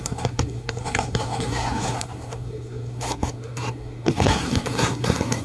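Irregular scraping, rustling and clicking of a camera brushing against the paper backdrop print, with a couple of louder knocks about four and a half seconds in, over a faint low steady hum.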